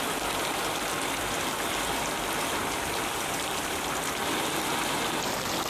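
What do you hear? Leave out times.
Steady sizzling and light crackling of food frying in hot oil.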